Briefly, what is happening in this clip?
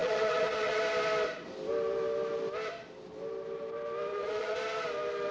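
Steam locomotive whistle, a chime of several notes sounding together, blown in a long run of blasts. The first blasts are long.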